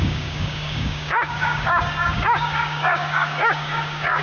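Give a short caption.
A dog barking.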